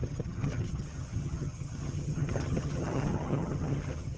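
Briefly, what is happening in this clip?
Wind buffeting the microphone over a mountain bike's tyres rolling fast on a dirt trail, with constant rattling from the bike.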